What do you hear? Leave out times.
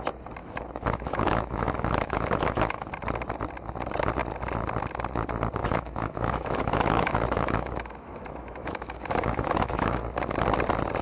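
Wind rushing and rumbling over the microphone of a camera riding fast down a dirt trail, mixed with the noise of tyres rolling over the dirt and rattling.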